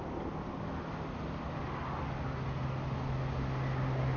大鳥村, Dawu Township - At the seaside
Sound of the waves, At the seaside
Zoom H2n MS +XY
Taitung County, Taiwan, September 2014